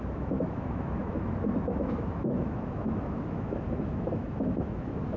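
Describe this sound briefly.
Muffled low rumble of an old film's soundtrack playing on a TV in another room, dulled as if through a wall.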